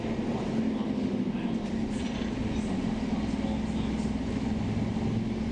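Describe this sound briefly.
Scania K230UB city bus heard from inside the passenger cabin.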